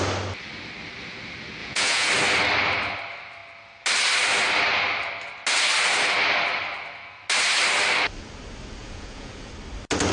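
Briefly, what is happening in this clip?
AR-15-style carbine firing in an indoor range.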